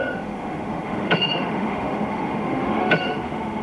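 Sharp metallic clanks, metal struck on metal, each ringing briefly, four of them about every one and a half to two seconds, over a steady hissing rumble from a steam locomotive's surroundings.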